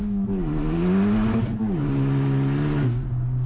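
Loud 2019 Honda Civic Type R (FK8) 2.0-litre turbocharged four-cylinder running through a catless downpipe with no exhaust behind it, heard from inside the cabin under hard acceleration. The engine note climbs, drops twice at upshifts about half a second and two seconds in, then holds steady until it cuts off suddenly at the end.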